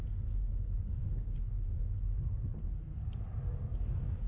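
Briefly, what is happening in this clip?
Steady low rumble of wind buffeting the microphone, with tyres rolling over a rough dirt road, from a moving bicycle.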